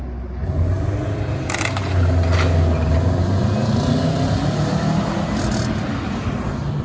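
Car engine accelerating through an intersection, rising in pitch, with two sharp knocks about one and a half seconds in and two more near the end, then fading away.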